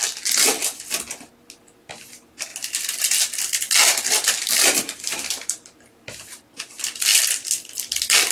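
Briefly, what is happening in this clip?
Foil trading-card pack wrappers crinkling and tearing open.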